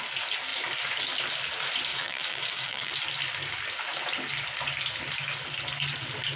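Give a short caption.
Marinated chicken kebab pieces deep-frying in hot oil in a pan: a steady crackling sizzle, with more pieces being dropped into the oil.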